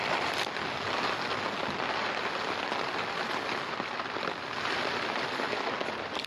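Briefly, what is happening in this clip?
Heavy rain drumming on a tent's fabric, heard from inside the tent.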